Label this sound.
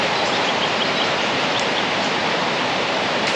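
river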